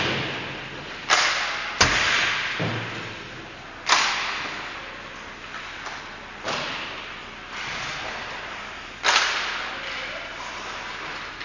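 A string of sharp impacts, six or so irregularly spaced, each ringing out in a large echoing hall.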